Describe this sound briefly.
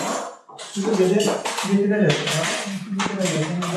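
Metal clinking and clattering from fitting a wall-mounted split air conditioner and a curtain rail.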